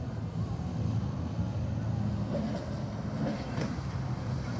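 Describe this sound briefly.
Jet ski engine running hard through tight turns: a steady low drone that rises and falls a little.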